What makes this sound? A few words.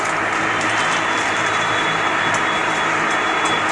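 room ambience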